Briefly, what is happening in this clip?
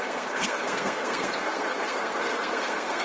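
Light, irregular clicks of fingers tapping a smartphone's on-screen keyboard while a password is typed, over a steady background hiss and hum.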